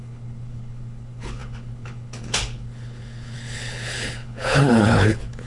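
Steady low hum of a fan in a small room. A click comes about two seconds in. Near the end a person draws a breath and lets out a short groan that falls in pitch, the loudest sound here.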